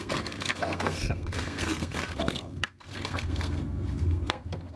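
Clear plastic packaging being handled and pulled off a computer mouse: irregular crinkling and crackling with many sharp clicks.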